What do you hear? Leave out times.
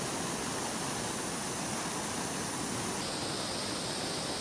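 Whitewater river rapids rushing: a loud, steady noise of fast water over rocks.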